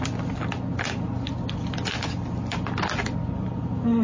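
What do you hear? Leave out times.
Plastic beef jerky bag crinkling and crackling as it is handled.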